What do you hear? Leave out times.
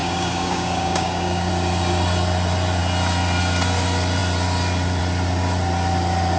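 Bobcat mini track loader's engine running at a steady speed.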